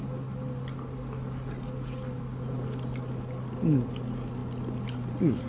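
Flies buzzing around the microphone, twice passing close with a loud buzz that drops in pitch. Under them runs a steady high-pitched insect chorus.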